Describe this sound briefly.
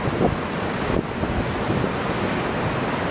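Wind buffeting the microphone over a choppy sea, with waves washing against the concrete breakwater blocks: a steady rushing noise with a few brief louder gusts.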